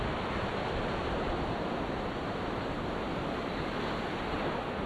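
Ocean surf: waves breaking and foamy water washing through the shallows, a steady rushing noise.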